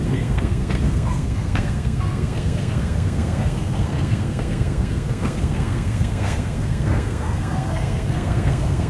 neoscenes: minutes silence for NZ miners